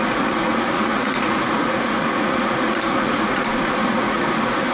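Computer mouse clicking: four short, sharp clicks, unevenly spaced, as the points of a slot are placed in a CAD sketch. A faint steady hum lies beneath.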